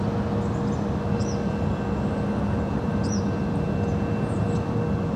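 Steady outdoor background hum with a constant low tone underneath. A few faint, short high chirps come and go, about three of them.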